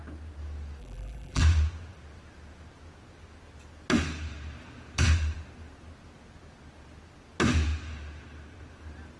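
Aerial fireworks going off: four loud bangs at uneven intervals, each followed by an echo that dies away.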